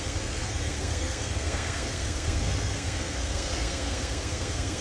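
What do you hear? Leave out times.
Okuma MA-600H-II horizontal machining center running inside its enclosure: a steady low machine hum under a rushing hiss of coolant spraying, with a few brief louder swells.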